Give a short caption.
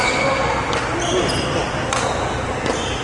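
Badminton rally: sharp racket strikes on the shuttlecock at irregular intervals, with short squeaks of shoes on the wooden court floor, echoing in a large hall.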